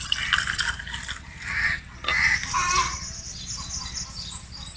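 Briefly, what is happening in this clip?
Grape juice poured from a plastic pitcher over ice cubes into a glass, in two pours.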